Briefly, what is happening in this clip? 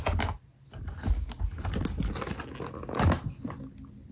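Toy packaging being handled and torn open: crinkling and rustling with scattered clicks and knocks.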